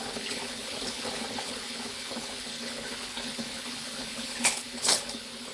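Tap water running steadily from a kitchen faucet into a stainless steel bowl in the sink, filling it. About four and a half seconds in come two sharp metallic clinks, a moment apart.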